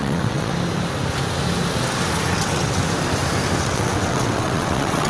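Steady road traffic noise from a busy highway: a continuous rush of passing cars, motorcycles and trucks with a low engine hum underneath.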